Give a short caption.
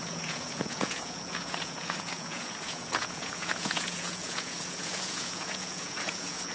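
Footsteps and rustling handling noise from someone climbing the Haiku Stairs' steel steps in the dark, as a run of irregular clicks and scuffs. A steady high-pitched tone runs underneath throughout.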